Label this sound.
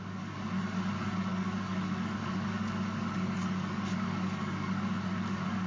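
fan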